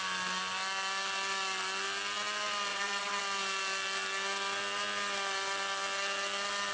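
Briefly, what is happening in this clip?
Lewis Winch's small two-stroke gas engine running hard under load as it winches three stacked boats along the portage trail.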